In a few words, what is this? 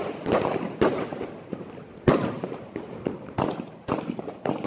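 fireworks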